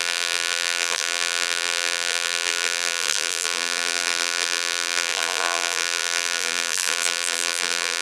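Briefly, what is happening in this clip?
Irwin Quick-Grip one-handed bar clamps being set and squeezed onto glued-up wooden boards: scattered short clicks and knocks.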